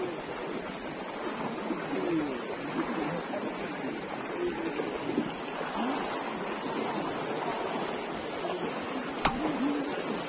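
Steady rush of flowing floodwater, an even hiss, with a sharp click near the end.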